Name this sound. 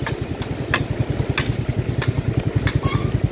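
scooter engine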